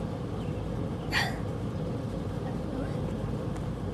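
Steady low background rumble with a faint hum, and one short vocal sound about one and a half seconds in.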